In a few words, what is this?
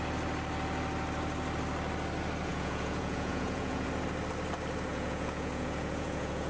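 tie inserter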